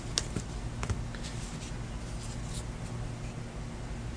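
Trading cards being handled and flipped through in the hands: faint scratching slides and light ticks over a steady low electrical hum.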